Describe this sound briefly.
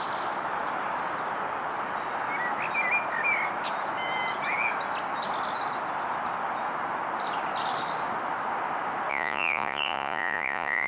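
Small birds chirping in short twittering bursts, several times over, against a steady rushing noise.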